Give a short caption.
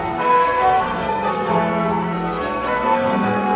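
The bells of St Mary de Castro church tower being rung in changes: a ring of bells struck one after another in a continuous, even stream of overlapping, ringing tones.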